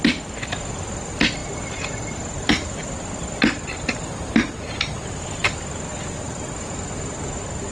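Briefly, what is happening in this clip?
A long-handled digging tool striking stony soil with hard, sharp knocks.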